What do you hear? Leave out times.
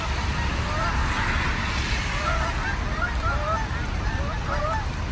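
A flock of geese flying overhead, honking: many short calls overlapping one another without a break.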